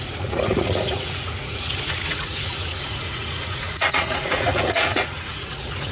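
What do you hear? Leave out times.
Kitchen tap running steadily onto metal trays being rinsed in a stainless steel sink.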